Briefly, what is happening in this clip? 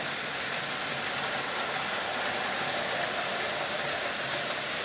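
Many battery-powered Plarail toy trains running at once on plastic track: a steady, dense whirr of small motors and wheels rolling over the plastic rails.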